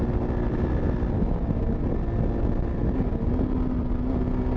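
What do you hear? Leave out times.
Yezdi Adventure's 334 cc single-cylinder engine accelerating hard from a roll.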